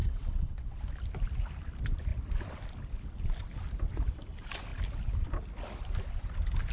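Wind buffeting the microphone over open sea, with water splashing and lapping against a small outrigger boat's hull; the splashes are loudest about four and a half seconds in.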